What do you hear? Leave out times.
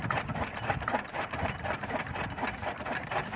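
Bull-powered gear-driven toka chaff cutter running, its gears and flywheel-driven blades making a fast, even, rhythmic clatter as green fodder is fed in and chopped.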